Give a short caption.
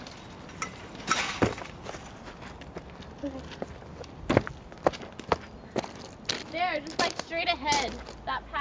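Chain-link fence rattling and clinking with scattered sharp knocks as people climb over it.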